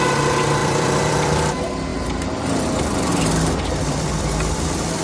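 Car engine running on the road, then about two seconds in the road noise drops and the engine's pitch falls as the car slows, settling at a lower steady note.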